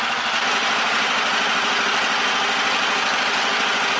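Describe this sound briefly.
Small air-cooled recoil-start petrol engine of a homemade garden tractor, just started, running steadily at idle.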